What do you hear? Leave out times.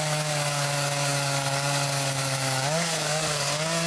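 Chainsaw running and cutting through the trunk of an old camellia.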